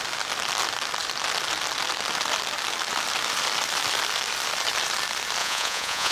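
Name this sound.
rain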